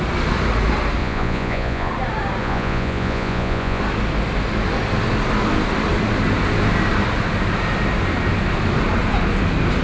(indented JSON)
{
  "title": "Minquan West Road, Taipei City - walking on the Road",
  "date": "2014-02-06 12:44:00",
  "description": "walking on the Road, Traffic Sound, Motorcycle sound, Various shops voices, Binaural recordings, Zoom H4n + Soundman OKM II",
  "latitude": "25.06",
  "longitude": "121.52",
  "timezone": "Asia/Taipei"
}